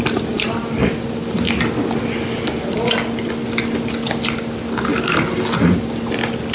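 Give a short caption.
A man chewing and gnawing braised duck wings at close range, with many small clicks scattered through. A faint steady hum runs underneath.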